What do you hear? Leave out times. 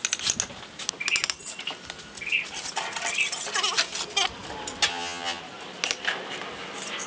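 Bricklaying: a steel trowel scraping and spreading mortar, with bricks set down and tapped into place by a hammer in a run of sharp clinks and knocks.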